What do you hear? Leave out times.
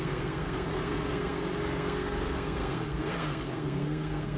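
Chevrolet Nova race car's engine running hard under racing conditions, heard from inside the cockpit. Its note holds.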